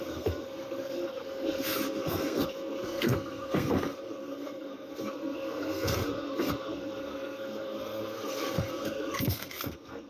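Bed sheets and blankets rustling and flapping as they are pulled, spread and tucked into a bed, with scattered soft thumps, over a steady hum.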